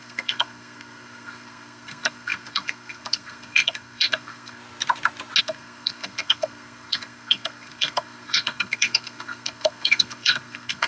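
Computer keyboard keys clicking faintly as a command is typed, in quick irregular runs of keystrokes with a short pause about a second in.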